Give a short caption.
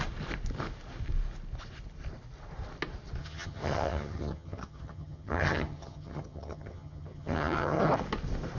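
Handling noise of a fleece-lined suede pouch being worked in and out of the main compartment of a nylon laptop bag.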